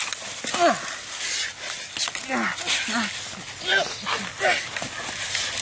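A person's short wordless cries and grunts, about half a dozen, each falling in pitch, as people wrestle on the ground. Under them, rustling of brush and grass with a few sharp knocks.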